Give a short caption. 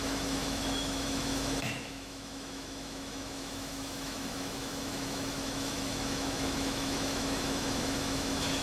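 Universal testing machine running with a steady hum as it pulls a rebar coupler splice in tension, with scattered knocks and clicks.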